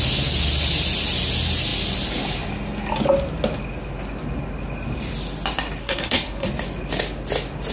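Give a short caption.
Stainless steel alkaline water bottle (Eostre PI cup) being handled.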